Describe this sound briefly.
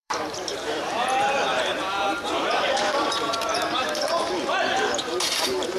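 Men shouting and talking, with a few sharp thuds of a football being kicked.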